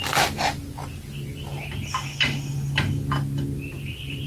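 Several sharp, irregular metal clicks and taps from tools and bracket hardware being handled at the front of an engine. Birds chirp faintly behind them over a steady low hum.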